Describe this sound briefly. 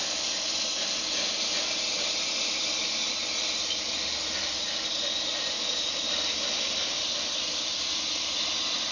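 CNC plasma cutter's arc cutting through metal sheet: a steady, high-pitched hiss that runs without a break.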